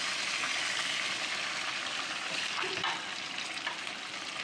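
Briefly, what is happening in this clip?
Raw chicken pieces sizzling in hot oil with fried onions in a karahi, stirred with a wooden spatula that clicks and scrapes against the pan.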